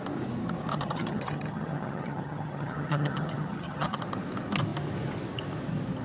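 The 2007 Volkswagen Jetta 2.5's five-cylinder engine runs at low revs, heard from inside the cabin, with a steady low hum. Irregular sharp clicks and crackles come over it in small clusters.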